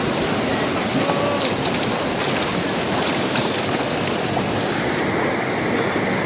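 Muddy floodwater rushing and churning in a steady, loud rush.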